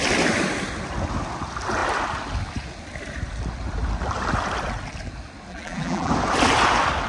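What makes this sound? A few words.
wind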